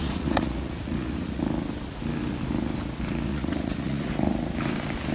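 Tabby kitten purring faintly and steadily while being stroked, with a few small rustles.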